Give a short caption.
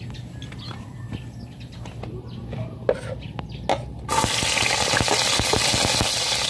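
Garlic and sliced onion sizzling in hot oil in a metal wok, with a metal spatula clicking and scraping against the pan.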